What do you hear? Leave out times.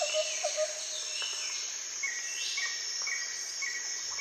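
Insect chorus in tropical forest: a steady high-pitched buzzing drone.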